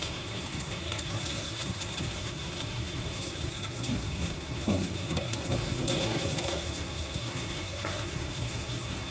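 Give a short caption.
Oil sizzling steadily in a frying pan around a gyoza-wrapper roll of cheese and avocado.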